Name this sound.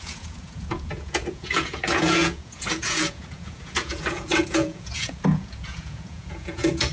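plastic bag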